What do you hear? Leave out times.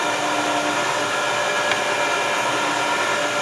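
Electric meat grinder's motor running steadily while it pushes ground meat through the stuffing tube into sausage casing, with a few light clicks scattered through.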